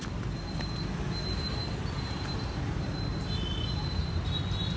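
Steady low outdoor rumble with a thin, high-pitched whine that comes and goes.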